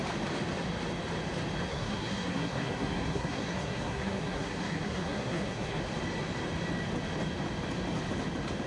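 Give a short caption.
Freight train of hopper cars rolling past, a steady rumble and clatter of wheels on rail throughout.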